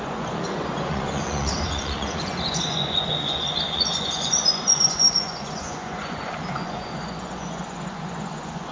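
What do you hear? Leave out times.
Bush ambience: scattered high bird chirps and calls over a faint steady background.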